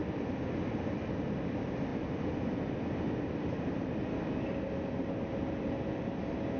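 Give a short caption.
Steady cabin noise inside an Airbus A321-200 airliner on approach, from the engines and rushing air, with a faint steady whine.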